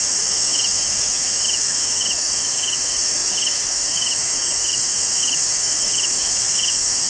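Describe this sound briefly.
Insects calling in the bush.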